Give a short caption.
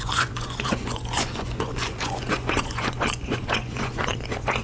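Curly fries being chewed close to the microphone: many small, sharp crunches in an irregular run.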